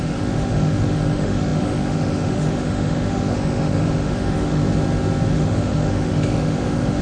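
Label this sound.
car engine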